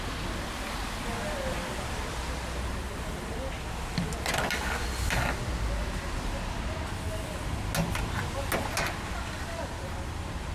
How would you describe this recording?
Gas station. Recorded with Zoom H4n